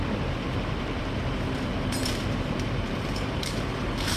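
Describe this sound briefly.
Steady street background noise, with three short high, hissy sounds.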